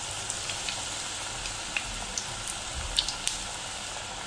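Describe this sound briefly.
Small raw-potato pakoras deep-frying in hot oil: a steady sizzle with scattered small pops and crackles.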